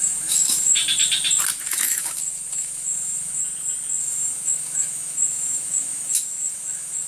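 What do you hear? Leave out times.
Steady high-pitched drone of forest insects, broken by a few sharp clicks and short rattles.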